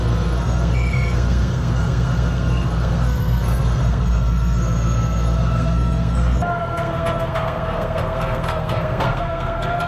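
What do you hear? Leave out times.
Roll-off container truck's hydraulic hoist and winch pulling a dumpster up onto the tilted bed: the truck engine runs steadily under a wavering whine, its note changing a few times as the load comes up.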